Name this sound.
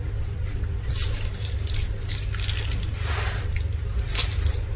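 piping bag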